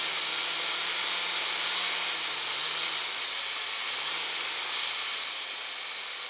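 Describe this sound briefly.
Land Rover engine heard from a bonnet-mounted camera, its revs rising and falling repeatedly as it drives.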